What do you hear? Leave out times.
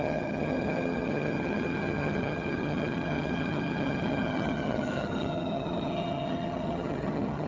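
Metro trains' electric traction motors whining over the steady rumble of the train.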